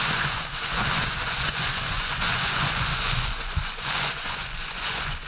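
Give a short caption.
Rushing water of a canyon stream and waterfall, a steady hiss.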